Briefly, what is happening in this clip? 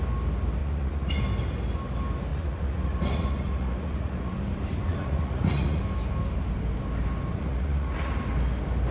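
Busy city street ambience: a steady low rumble of idling and passing motor traffic.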